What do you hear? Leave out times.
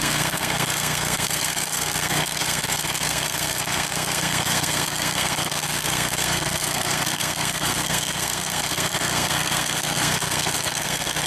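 Electric arc welding on structural steel: the arc crackles and hisses steadily, with a faint steady hum underneath.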